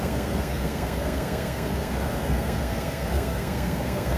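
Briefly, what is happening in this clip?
Steady rushing of flowing stream water, an even noise with no breaks.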